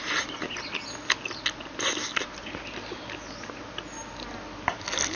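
Close-up mouth sounds of eating braised pig trotter: chewing and lip-smacking with scattered small clicks and three short breathy bursts.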